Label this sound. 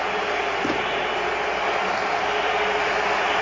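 crowd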